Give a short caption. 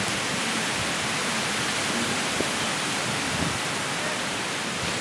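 Ocean surf breaking on a beach: a steady, unbroken wash of waves.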